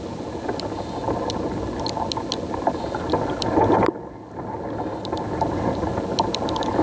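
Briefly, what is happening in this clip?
Underwater sound picked up by a camera submerged in a canal: a steady muffled rushing of water with scattered small ticks.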